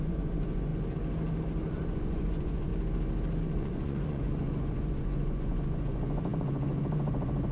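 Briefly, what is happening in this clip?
Helicopter in flight: a steady, loud drone of rotor and engine with several constant hum tones.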